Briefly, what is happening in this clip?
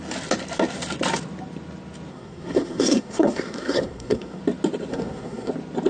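Scattered clicks, taps and rustles of small tools and smartphone parts being handled on a silicone repair mat while a Samsung Galaxy A12 is taken apart.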